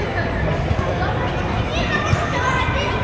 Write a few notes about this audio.
Sunday afternoon, Equinox, first autumn day. ambience at Gropishaus, lots of echoing sounds from in and outside. (SD702, Audio Technica BP4025)